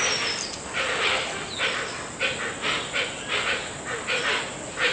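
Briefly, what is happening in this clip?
Tropical forest ambience by a creek: a steady, high-pitched insect drone under a dense chorus of rapid, repeated chirping animal calls.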